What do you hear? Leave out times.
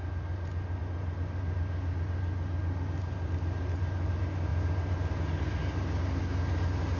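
Freight train passing close by. The diesel locomotives' rumble grows as they approach and go by.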